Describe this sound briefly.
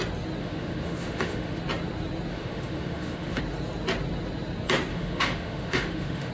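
Kitchen knife slicing a tomato on a plastic cutting board: irregular light clicks as the blade meets the board.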